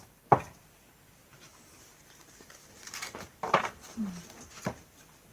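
A deck of cards being handled, cut and laid down in piles on a cloth-covered table: a few soft taps and card rustles, in two groups with a pause of about two seconds between them.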